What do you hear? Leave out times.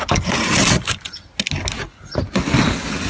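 Cardboard parcel being opened with a utility knife: the blade scoring through packing tape and cardboard, and the flaps scraping and rubbing, in short irregular bursts.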